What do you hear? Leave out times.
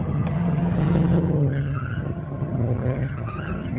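A car doing donuts: the engine revs up and down while the tyres squeal against the pavement in short spells.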